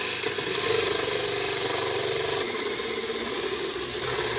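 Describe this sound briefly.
Ryobi cordless drill driving a hole saw through sheet metal: a steady motor whir mixed with the high grinding of the saw teeth cutting the metal.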